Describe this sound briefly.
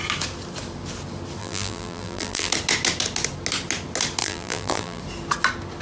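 Plastic bags crinkling and small toys being picked up, set down and tapped on a paper sheet, in quick runs of clicks and rustles.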